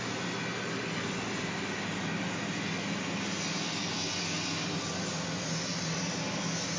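CZ purlin roll-forming machine running, steel strip feeding through its forming rollers: a steady, loud mechanical drone with a low hum, and a brighter hiss coming in about halfway through.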